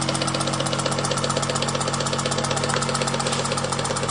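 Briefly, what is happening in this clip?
Peake Engines No. 3 model steam engine with a sun-and-planet drive running steadily, its fast, even exhaust beats over a steady hum.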